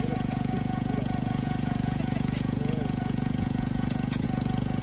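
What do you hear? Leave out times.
Homemade water-well drilling rig running: a loud, steady mechanical drone from its motor drive.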